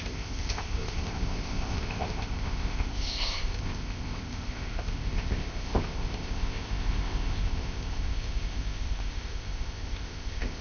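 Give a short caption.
Car cabin rumble from driving slowly over a rough dirt road: a steady, deep low-end drone that swells slightly mid-way.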